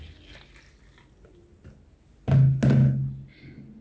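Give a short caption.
Pineapple juice poured from a plastic tub into a plastic jug.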